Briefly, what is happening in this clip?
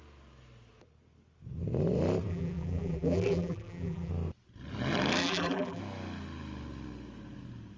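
Ford F-150 engine revved at standstill through aftermarket exhausts, in about nine short blips, each a quick rise and fall in pitch.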